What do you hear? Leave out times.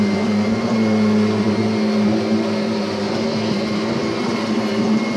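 Upright vacuum cleaner running steadily as it is pushed over carpet.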